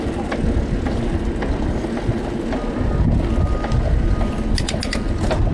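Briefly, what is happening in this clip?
Bicycle rolling along a concrete path.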